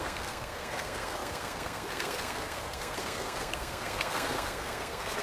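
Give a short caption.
Steady watery hiss and gurgle of dental suction and water spray during tartar scaling.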